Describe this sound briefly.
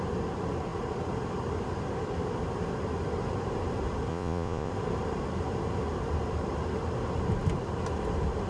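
Steady engine and road noise of a slowly driving car, heard from inside the cabin.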